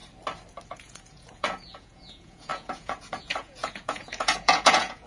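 Irregular clicks and knocks, coming thicker and louder a little before the end, with a bird chirping briefly near the middle.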